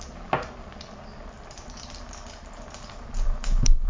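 Mashed-potato pinwheels deep-frying in hot oil in a pan: a steady sizzle with small crackling pops, and one sharper pop about half a second in. Near the end there is a loud, low thump.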